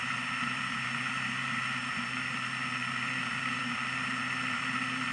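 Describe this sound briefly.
Model airplane's nose motor and propeller running under power, a steady high whine over a rush of air noise.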